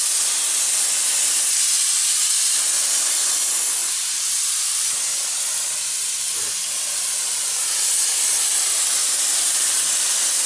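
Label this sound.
paint sprayer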